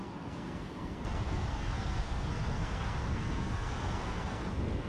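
Wind buffeting the microphone over a steady rush of water, a little louder from about a second in.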